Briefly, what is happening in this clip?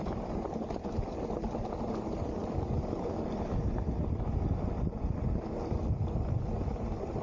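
Specialized Stumpjumper mountain bike on 2.8-inch plus tyres being ridden along a dirt trail: a steady rush of wind on the microphone over tyre and chassis rattle, with scattered knocks from the ground.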